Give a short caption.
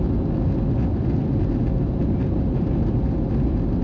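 Airbus A220 cabin noise heard at a window seat beside the wing: the Pratt & Whitney geared turbofan and the airflow make a steady, deep rumble with a faint steady hum, while the jet climbs after takeoff.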